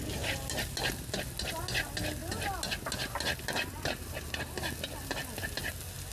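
Chopped scallions frying in hot oil in a wok, sizzling with many sharp, irregular pops and crackles as they are stirred with a chopstick.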